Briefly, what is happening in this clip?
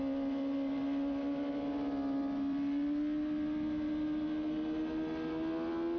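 Kawasaki ZX-6R's inline-four engine running at high revs under way. Its pitch wanders with the throttle.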